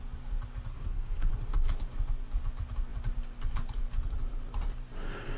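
Typing on a computer keyboard: an irregular run of faint, quick key clicks as a short name is typed in, with a sharper single click at the start.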